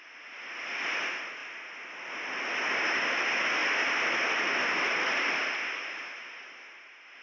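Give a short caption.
Refrigerant leak hiss heard through an AccuTrak VPE ultrasonic leak detector, which turns the leak's inaudible ultrasound into an audible hiss.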